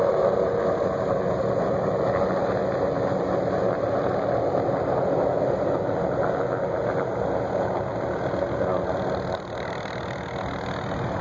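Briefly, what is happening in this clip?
MD 500-series light helicopter in flight, its turbine and rotor making a steady loud drone that fades slowly.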